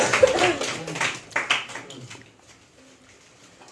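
A roomful of children clapping their hands in applause, thinning out and dying away about two seconds in.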